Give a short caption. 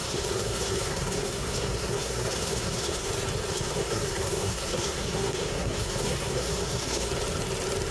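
Boat's engine running steadily with an even hum.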